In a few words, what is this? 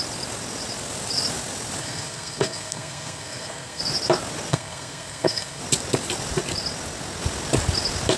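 chopping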